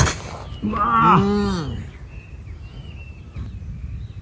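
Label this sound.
golf club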